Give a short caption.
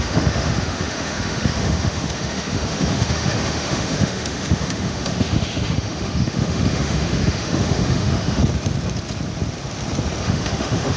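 Engine and road noise of a moving vehicle heard from on board, steady and rumbling.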